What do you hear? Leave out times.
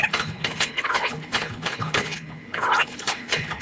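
Hand-pumped 12-ton hydraulic shop press bending quarter-inch steel plate under load, with a quick run of clicks and high squeaks from the press and straining plate.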